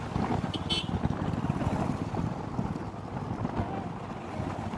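Wind buffeting the microphone and road traffic noise from a moving two-wheeler, with a brief high-pitched beep about a second in.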